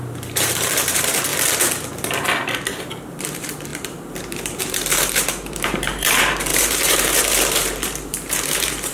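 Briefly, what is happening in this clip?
Plastic zip-top bag of dried red chili peppers crinkling and rustling as it is opened and handled, with dense, rapid crackling clicks.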